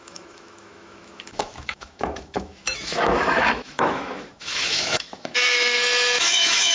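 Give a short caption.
A wire whisk beating and scraping in a glass mixing bowl and in a steel saucepan in a series of separate bursts, as egg yolks, sugar and cornstarch are mixed and the thickened custard is stirred and whipped.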